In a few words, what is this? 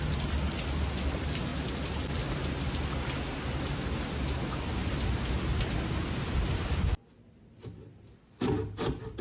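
rain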